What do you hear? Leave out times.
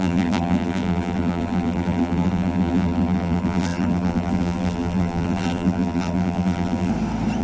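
JCB 3DX backhoe loader's diesel engine running steadily while it digs and loads soil and brick rubble, with a few sharp clanks and knocks along the way.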